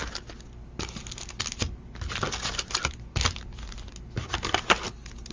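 Foil wrappers of basketball trading-card packs crinkling and rustling as they are handled, with scattered small clicks and taps.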